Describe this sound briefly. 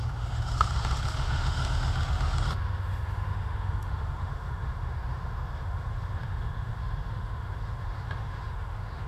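B-25 Mitchell bomber's twin Wright R-2600 radial engines running, growing steadily louder as the aircraft rolls along the runway toward the microphone.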